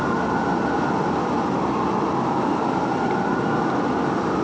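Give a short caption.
Fire truck siren wailing at a distance, slowly rising and falling, over a steady wash of downtown traffic and rooftop noise.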